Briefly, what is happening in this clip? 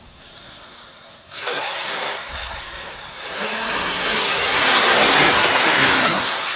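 Ocean surf.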